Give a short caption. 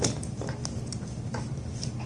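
Small dog shuffling against the bars of a playpen and a mattress, giving scattered light clicks and clinks.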